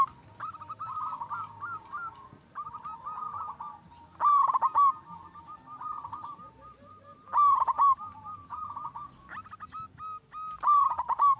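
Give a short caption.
Zebra dove (perkutut) cooing.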